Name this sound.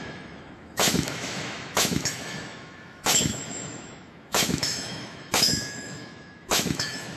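gunshot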